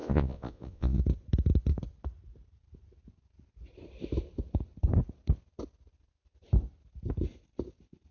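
Fabric rustling and soft bumps in irregular bursts, from a knitted sock rubbing against a camera's microphone, with one sharper knock about five seconds in.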